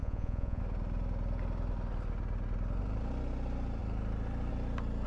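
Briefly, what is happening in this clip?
BMW R1250 GS boxer-twin engine running as the motorcycle pulls away from a standstill and rides at low town speed.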